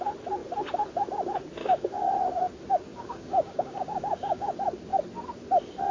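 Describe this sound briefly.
Quail calling.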